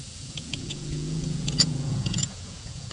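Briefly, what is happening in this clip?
Hand tools clicking and tapping against the bolts and nuts of a truck's wheel hub, in scattered light metallic clicks.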